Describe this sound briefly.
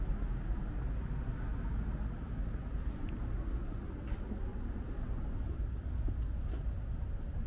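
Steady city street traffic noise, a constant rumble of car and truck engines and tyres on the road.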